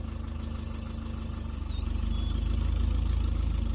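A vehicle engine idling steadily, a low even hum that grows a little louder about halfway through. A single short bird chirp sounds about two seconds in.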